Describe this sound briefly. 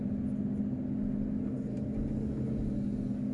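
Kobelco SK250-8 excavator's diesel engine running steadily under working load while the boom and bucket dig.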